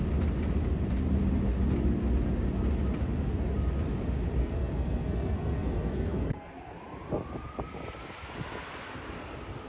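Subway train running through a station: a loud, steady rumble with a faint high whine. About six seconds in it cuts off abruptly to quieter street ambience, with a faint tone that rises and then falls once and a few light clicks.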